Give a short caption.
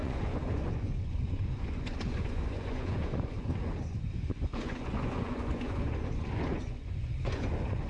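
Mountain bike running fast down a rough trail: steady wind rush over the camera microphone, with tyre roar and the clatter of the bike over rough ground.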